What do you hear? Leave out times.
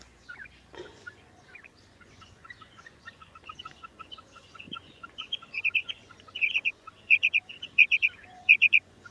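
Female quail calling: many short, high calls at irregular intervals with softer, lower notes between them.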